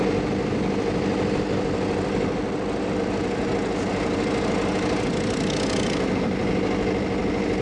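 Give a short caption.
Vehicle engine running steadily at a constant low speed, a drone holding one even pitch.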